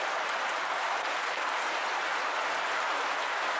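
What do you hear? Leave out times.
Steady rushing of a shallow creek running over rocks.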